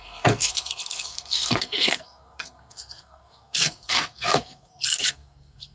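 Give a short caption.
Dry palm fronds crackling and scraping in short, irregular bursts as they are bent, broken and rubbed against a concrete counter.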